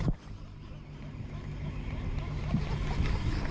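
A sharp knock on the boat, then water splashing that builds toward the end as a hooked speckled trout thrashes at the surface beside the stern. A low steady hum runs under it.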